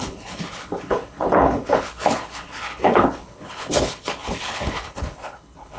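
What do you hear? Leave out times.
Hands-on gel printing sounds: light clicks of a brayer working paint on the gel plate.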